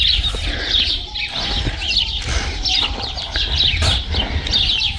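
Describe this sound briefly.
Small birds chirping continuously in quick high notes, over the scrape and scuff of a shovel working sand and cement mix in a wheelbarrow.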